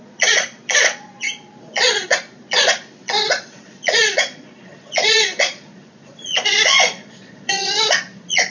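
A person laughing in a run of short, breathy giggling bursts, about one every half second to second.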